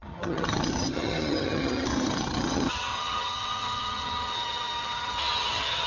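Cordless angle grinder with a cut-off disc cutting steel rebar: rough, uneven noise at first, settling from about three seconds in into a steady whine.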